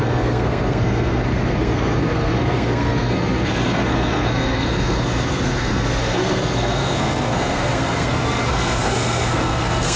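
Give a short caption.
R68 subway train rolling into an underground station and braking to a stop, a steady loud rumble of wheels on rail.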